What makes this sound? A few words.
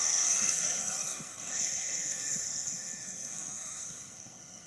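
RC car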